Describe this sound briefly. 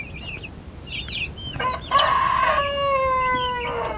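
A mixed brood of young chickens (dwarf Cochin, millefleur, silkie, Brahma and Italian) peeping constantly in short, high, falling notes.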